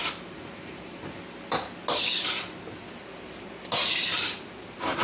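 A slotted spatula scraping and tossing vegetables around a nonstick wok in short strokes, one every second or two. Between the strokes a faint steady sizzle of the hot pan can be heard.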